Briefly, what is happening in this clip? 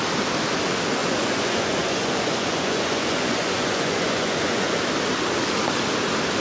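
Fast river rapids rushing steadily. A few brief sharp clicks cut through it.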